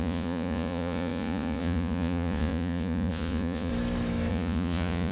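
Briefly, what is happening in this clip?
Subaru's EJ20K turbocharged flat-four engine revving up and held at high revs as the car ploughs through deep snow, with a steady hiss of snow spray over the engine.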